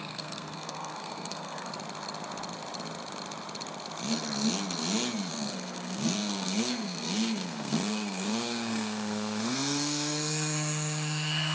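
Radio-controlled model aircraft's motor running in flight, faint at first. About four seconds in it grows louder, its pitch swinging up and down several times. About ten seconds in it settles into a steady, higher note.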